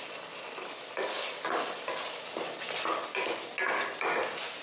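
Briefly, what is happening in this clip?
Spiced vegetables sizzling in a steel pot while being stirred with a spatula.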